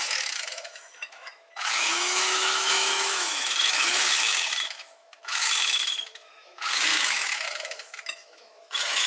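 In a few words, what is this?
electric knife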